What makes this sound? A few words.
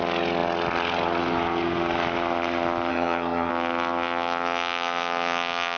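propeller airplane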